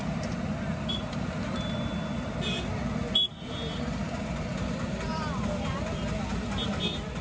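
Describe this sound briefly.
Busy street-market din: a steady low rumble of traffic with background crowd chatter throughout.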